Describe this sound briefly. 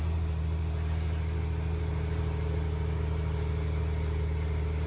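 Mack DM water truck's diesel engine running steadily under way, heard from inside the cab as a deep drone.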